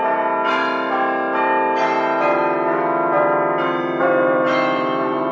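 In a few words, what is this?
bell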